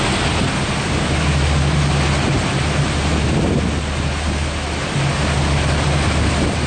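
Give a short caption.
Wind buffeting the microphone in gusts, over the rushing white water of a large motor yacht's wake.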